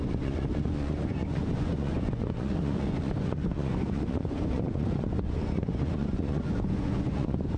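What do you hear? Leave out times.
28-foot Nordic Heat V-hull powerboat running at high cruising speed, around 4800–4900 RPM: a steady, even mix of deep engine drone and hull-on-water noise, heavily buffeted by wind on the microphone.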